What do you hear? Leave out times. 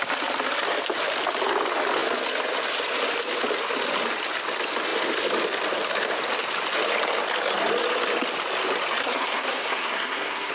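Pump-fed water rushing steadily down a Gold Hog Mini highbanker's aluminium sluice box over its screen and matting.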